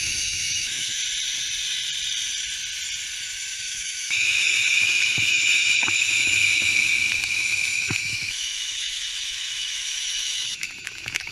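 Zipline trolley pulleys running along the steel cable, a steady high hiss over a low wind rumble that jumps in level a few times. From about 10.5 seconds in, many sharp ticks join it, raindrops striking the camera.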